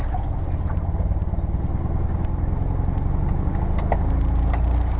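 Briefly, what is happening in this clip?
A first-generation Subaru Forester's flat-four engine running rough on only two cylinders after a coil-pack failure, heard from inside the cab as the car moves along the track.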